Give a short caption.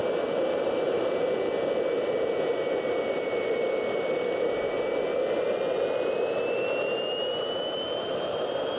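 Swiwin SW120B RC turbojet engine running as it ramps up to idle: a loud rushing noise under a high whine.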